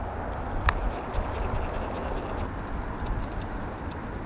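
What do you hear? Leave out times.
Wind buffeting the camera's microphone in a steady low rumble.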